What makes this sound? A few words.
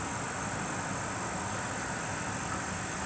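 ambience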